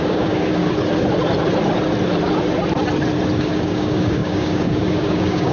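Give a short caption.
Steady low mechanical rumble with a constant hum running through it, and wind buffeting the microphone.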